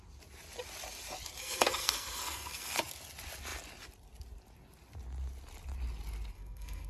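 Rustling and a few sharp knocks from handling a streetlight lantern and its packaging while unboxing it, over a steady low rumble that grows louder near the end.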